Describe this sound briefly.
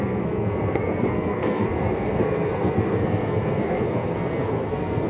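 Indian Railways passenger train running at speed, heard from inside the coach at an open window: a steady noise of wheels on the rails mixed with rushing air.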